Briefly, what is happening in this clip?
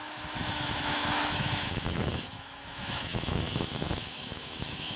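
Handheld angle grinder cutting a thin perforated metal strip: a steady motor whine under a loud grinding hiss, in several long passes with a couple of short breaks.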